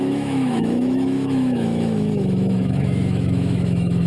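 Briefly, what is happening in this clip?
Ford Mustang drift car's engine running under changing throttle, its revs rising and falling repeatedly.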